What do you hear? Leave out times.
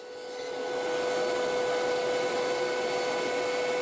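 An electric workshop machine runs steadily with a whine.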